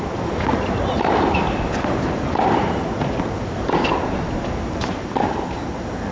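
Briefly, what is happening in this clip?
Tennis ball hit back and forth with racquets in a long baseline rally.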